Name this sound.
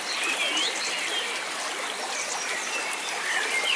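bird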